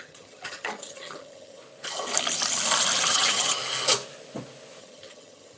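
Liquid poured into a drinking glass for about two seconds, as a steady splashing stream that stops abruptly. A few light taps come before it.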